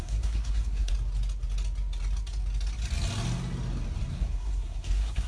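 Monster truck's engine running slowly, heard from inside the cab, with a short rev about three seconds in that rises and falls in pitch.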